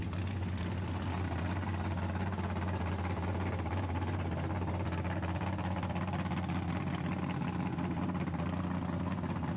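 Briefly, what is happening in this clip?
Car engine running steadily, a constant low drone that holds the same pitch throughout.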